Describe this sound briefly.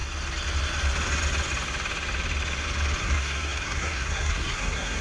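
Racing go-kart engine running hard, heard from on board at speed with heavy wind rumble on the microphone.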